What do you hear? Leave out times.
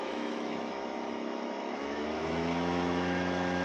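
Two-stroke backpack leaf blower blowing air.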